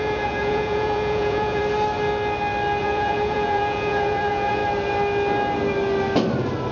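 Liebherr LB36 drilling rig running, its engine and hydraulics giving a steady high-pitched whine. A sharp clank comes about six seconds in, and the whine dips slightly in pitch around it.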